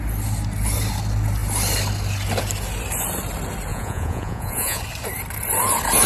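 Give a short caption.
Wltoys 104001 RC trophy truck on 6S power driving over grass, its electric motor running with a low steady hum and the tyres rustling.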